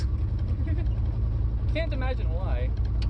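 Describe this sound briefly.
Loud, steady low rumble of a roofless Lincoln driving on a rough dirt road: engine, tyre and wind noise through the open cabin, with occasional short rattles.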